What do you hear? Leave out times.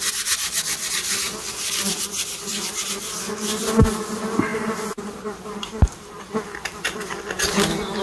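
Flying insects buzzing steadily close by, a low hum.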